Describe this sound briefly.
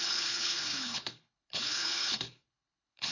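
Counterfeit DeWalt cordless drill run with no load.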